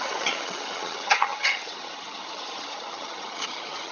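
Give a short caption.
Celery pieces boiling in a kazan, a steady bubbling hiss.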